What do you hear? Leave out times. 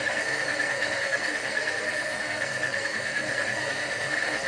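Milling machine spindle turning slowly with a boring head, cutting a tube hole in a duplex stainless steel boiler tube plate: a steady machining whine over motor hum. It is run slow so the duplex stainless does not work-harden.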